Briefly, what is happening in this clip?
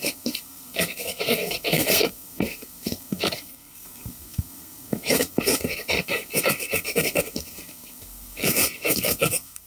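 Pentel PG5 mechanical pencil with an mpingo wood barrel writing on lined paper: the lead scratches in bursts of strokes, with short pauses between words.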